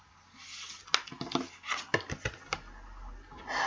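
Oversized tarot cards handled on a table: a soft slide, then a run of light clicks and taps as fingers move over the spread, and a longer slide near the end as one card is drawn out.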